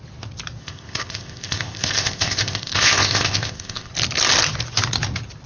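Plastic trading-card pack wrapper crinkling as it is handled and opened, with faint clicks throughout and two louder rustles, about three seconds and about four and a half seconds in.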